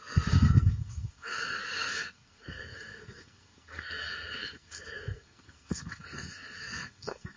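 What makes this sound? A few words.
breathing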